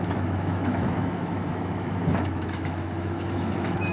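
DR-220 rotary drilling rig's diesel engine running steadily with a low hum and crackling rattle. About two and a half seconds in, a knock is followed by a steady higher tone.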